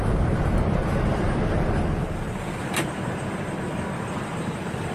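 Steady engine and road noise inside the cab of a moving Mercedes-Benz intercity bus, with a heavy low rumble. The noise drops in level about two seconds in, and one sharp click comes about three seconds in.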